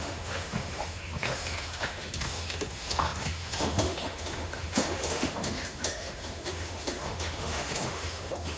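French bulldog puppies scampering and wrestling on a tile floor, their claws making many quick, irregular clicks and taps.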